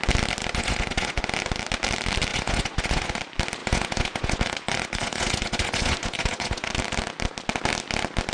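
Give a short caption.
A 16,294-count roll of celebration firecrackers going off in a continuous, rapid string of loud cracks with no break.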